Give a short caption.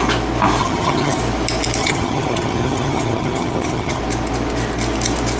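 Small metal clicks and clinks from an American Series 100 padlock being handled and a slim screwdriver worked against its body.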